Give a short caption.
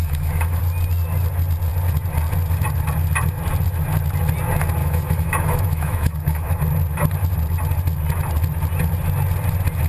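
Pinzgauer off-road truck driving over a woodland track, heard from its open rear bed: a steady low rumble of the engine and drivetrain, with scattered knocks and rattles from the bed.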